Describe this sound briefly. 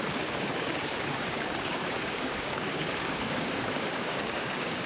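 A shallow, fast stream rushing over and around boulders: a steady, even rush of water with no change.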